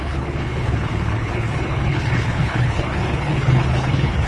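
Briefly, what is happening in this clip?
Steady low mechanical rumble with a faint hiss above it.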